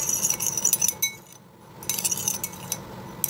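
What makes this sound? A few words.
spoon in bowl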